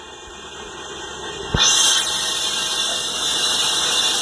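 Capstan lathe running, a steady mechanical noise that builds slowly. A sharp knock comes a little under two seconds in, and after it the noise is louder with a high hiss.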